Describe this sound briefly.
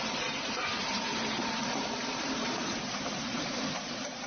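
Sliced onions deep-frying in hot oil in a steel kadai, the oil sizzling and bubbling steadily.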